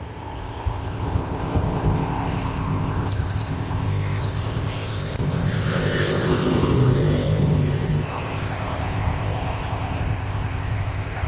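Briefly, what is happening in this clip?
Road traffic on a city street: cars passing, the noise swelling and fading several times.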